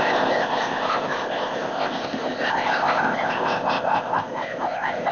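Theatre audience laughing at a comedy bit, loudest at the start and slowly dying down.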